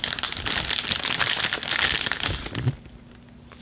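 Plastic bag crinkling and crackling as a hand rummages inside it for a soft plastic bait; the crackling stops a little before three seconds in.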